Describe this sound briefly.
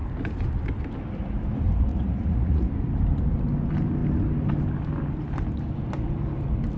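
Wind buffeting the microphone with a steady low rumble, with scattered light ticks throughout.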